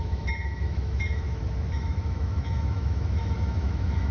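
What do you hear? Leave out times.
Amtrak GE Genesis diesel locomotives rolling slowly past at close range, the engines giving a steady low rumble.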